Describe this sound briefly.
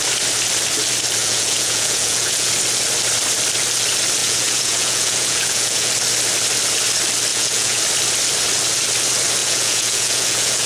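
Heavy rain pouring down in strong wind, a steady, even rush of noise.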